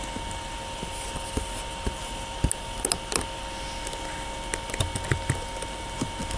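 Computer mouse clicks, three or four sharp ones about two and a half seconds in, then light tapping on a computer keyboard in the second half, over a faint steady electrical hum.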